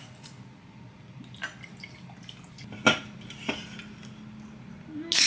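Whisky bottle and glass being handled, with a trickle of liquid. A few sharp clinks, the loudest about three seconds in, then a short loud rush of noise near the end.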